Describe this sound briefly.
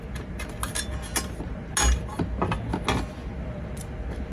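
Small metallic clicks and ticks as a screwdriver unscrews the screw holding a Husqvarna Automower blade to its metal blade disc.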